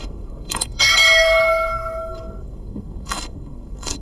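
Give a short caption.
Close-up chewing and crunching of a person eating by hand, biting into crisp raw vegetables, with irregular sharp crunches and mouth sounds.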